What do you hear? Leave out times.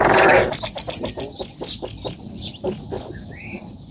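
Japanese quail flock giving soft, high peeping and chirping calls, many short notes scattered throughout.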